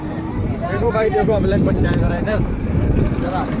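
Men's voices talking in the background, with a low rumble through the middle of the stretch.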